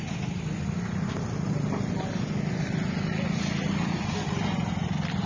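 An engine running steadily in the background, a low, even hum that grows a little louder, with a few faint clicks over it.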